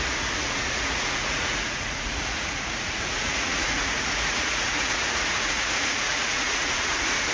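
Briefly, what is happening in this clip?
Heavy rain in a nor'wester storm.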